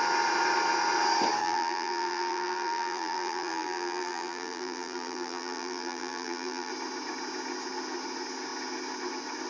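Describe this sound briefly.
A Baldor 7.5 hp three-phase electric motor running unloaded on a Mitsubishi S500 variable frequency drive rated at only about half a horsepower: a steady electric whine with several held tones.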